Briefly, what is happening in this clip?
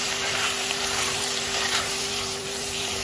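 Spaghetti and tomato-meat sauce sizzling in a nonstick pot over a gas flame while being stirred and tossed with a silicone spatula, with small irregular scraping and stirring sounds. A steady low hum runs underneath.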